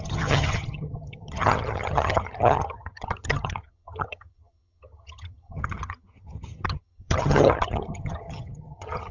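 Water splashing, sloshing and gurgling around a camera as it is plunged into the sea and held underwater. There are three loud spells, at the start, about a second in and about seven seconds in, with scattered small knocks and bubbly clicks between them.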